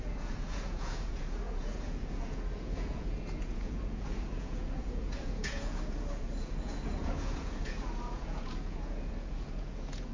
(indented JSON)
{
  "title": "Outside the Supermarket, Great Malvern, Worcestershire, UK - Supermarket",
  "date": "2019-11-09 10:42:00",
  "description": "A typical day outside the supermarket. Shopping trollies, people, sliding doors of the supermarket, distant sounds of the large car park.\nMixPre 6 II with 2 x Sennheiser MKH 8020s",
  "latitude": "52.11",
  "longitude": "-2.33",
  "altitude": "135",
  "timezone": "Europe/London"
}